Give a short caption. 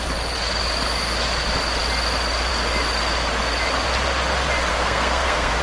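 A swift-flowing stream, its water rushing steadily over rocks.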